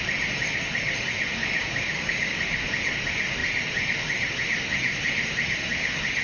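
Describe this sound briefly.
Hanger-hook shot blasting machine running: a steady machine noise with a high, even whine on top.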